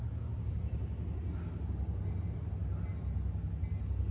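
Amtrak California bilevel passenger cars rolling past on the rails as a departing train gets under way, a steady low rumble.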